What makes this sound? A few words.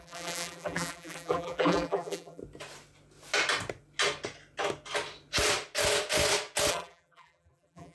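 cordless drill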